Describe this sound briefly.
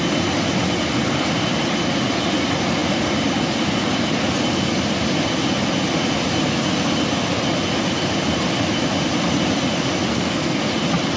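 Swollen river rushing: a loud, steady roar of fast water that does not change.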